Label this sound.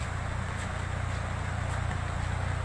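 traffic and floodwater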